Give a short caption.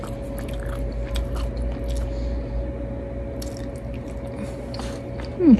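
A person chewing and eating food from a plastic lunch tray with a wooden spoon, with faint scattered clicks of the spoon, over a steady background hum.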